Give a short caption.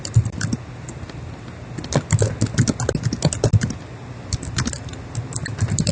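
Typing on a computer keyboard in several bursts of quick key clicks, with short pauses between them.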